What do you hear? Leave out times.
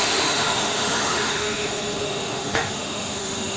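Modern M608 table saw (1200 W) ripping a solid pine board.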